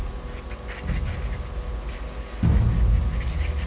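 Small stick scraping faintly on paper while two-part epoxy is stirred, with a dull thump against the table about two and a half seconds in.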